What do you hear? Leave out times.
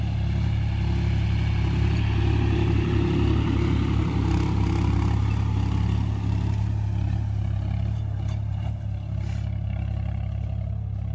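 John Deere 5045D tractor's three-cylinder diesel engine running steadily under load while it pulls a rigid cultivator through stubble.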